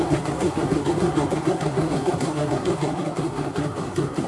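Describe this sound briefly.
CNY E900 computerized embroidery machine stitching a design.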